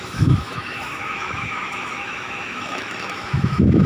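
Steady background hum with a few low bumps of phone handling noise on the microphone, the loudest near the end.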